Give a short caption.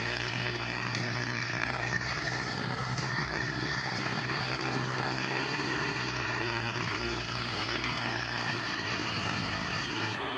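Belarus 510 tractor's diesel engine running steadily while pulling a heavily overloaded sugarcane trolley.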